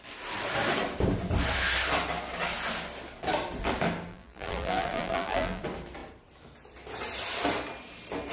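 People blowing into rubber balloons to inflate them: repeated breathy puffs of about a second each, with short pauses for breath between.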